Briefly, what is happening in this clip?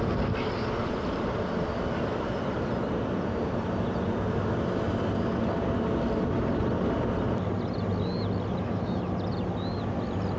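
O&K bucket-wheel excavator 258 digging into the mine face: a steady mechanical drone with a low hum running throughout.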